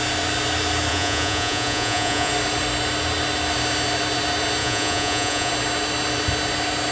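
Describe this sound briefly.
Electric heat gun running, its fan motor whining steadily under rushing air as it blows hot air onto a solder-seal wire connector.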